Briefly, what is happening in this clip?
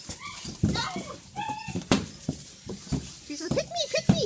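Long-coated German Shepherd puppies scrambling in a shavings-bedded pen with a woman's voice among them.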